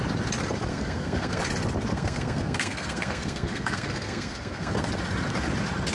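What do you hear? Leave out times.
15-inch-gauge steam train running at speed: dense wheel-on-rail clatter and rushing air from an open carriage window, while steam locomotives run on the parallel track.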